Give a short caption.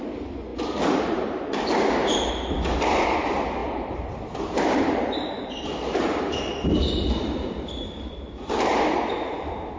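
A squash rally.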